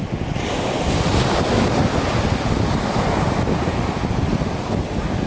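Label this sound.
ocean waves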